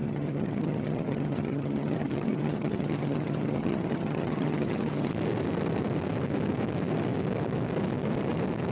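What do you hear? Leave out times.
Steady rush of wind-tunnel airflow at roughly 28 to 52 mph, buffeting an umbrella whose canopy is blown inside out.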